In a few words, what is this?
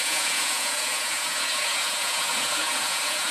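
frying food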